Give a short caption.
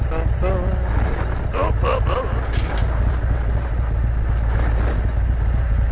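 Heavy, steady wind and road rumble on a helmet-mounted microphone as a Harley-Davidson touring motorcycle rides down a gravel road. The rider's voice comes through briefly a few times, without clear words.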